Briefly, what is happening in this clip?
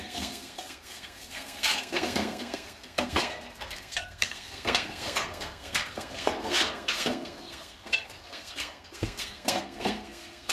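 Ratchet wrench and metal parts clicking, clinking and knocking inside a sheet-metal squirrel cage blower housing as bolts are worked loose during blower motor removal. Irregular sharp clicks throughout.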